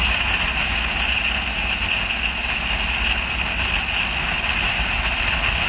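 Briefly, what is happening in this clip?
Motorcycle riding at highway speed, heard from a camera on the bike.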